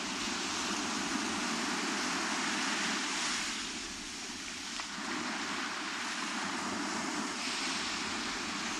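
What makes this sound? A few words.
ocean waves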